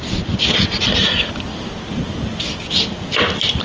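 A chef's knife slicing through a tomato on a wooden cutting board: soft slicing strokes, then a sharp knock of the blade on the board near the end, followed by a smaller tap.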